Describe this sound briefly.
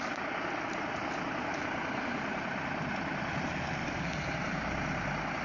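Fire engines idling steadily at the station.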